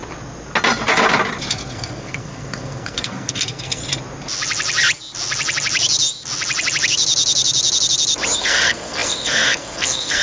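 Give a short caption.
Cicada singing in a pine tree.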